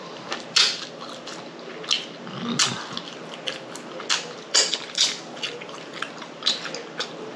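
Close-miked mukbang eating: chewing and lip smacking, heard as irregular sharp wet clicks about once a second.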